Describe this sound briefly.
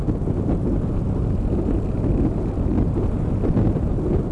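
Wind buffeting the microphone of a handlebar-mounted camera on a motorcycle at highway speed: a steady low rumble, with the Yamaha XT 350's single-cylinder four-stroke engine running under it.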